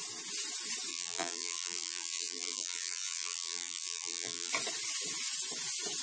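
Minced garlic sizzling in hot olive oil in a nonstick frying pan, a steady high hiss, with a wooden spatula scraping and tapping on the pan as it is stirred.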